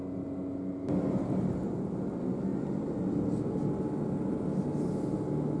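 Steady hum of a car's engine and tyres on the road, heard from inside the cabin while driving. It steps up suddenly louder and rougher about half a second in.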